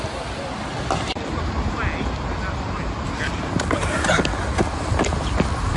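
Outdoor ambience: a steady low rumble under a light haze of noise, with faint distant voices and a few short knocks or clicks.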